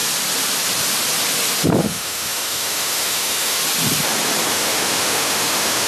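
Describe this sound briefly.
Tall waterfall pouring down a rock face: a loud, steady rush of falling water.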